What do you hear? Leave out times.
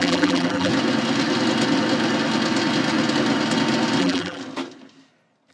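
Boxford lathe running, its tool cutting a metal die blank held in the spinning three-jaw chuck, a steady machine noise.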